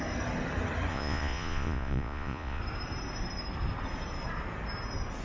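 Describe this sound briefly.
A vehicle running with steady low noise and faint, thin high-pitched squealing tones over it.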